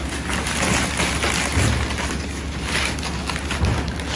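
Newspaper rustling and crinkling as crumpled sheets are twisted around a plastic bottle, with a couple of soft low bumps.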